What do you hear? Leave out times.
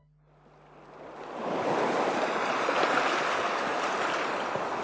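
Sea surf: waves washing onto a sandy beach as a steady rush.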